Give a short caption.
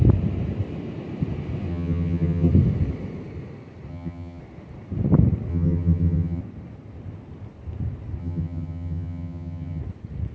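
Wind buffeting the microphone in uneven gusts: a low rumble that swells and drops.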